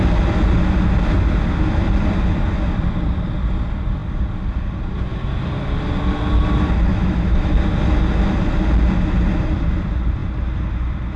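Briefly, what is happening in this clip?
Kawasaki Ninja sport motorcycle engine pulling up in pitch as it accelerates, several times, with breaks between pulls as it shifts up. Under it, heavy wind rumble on the microphone.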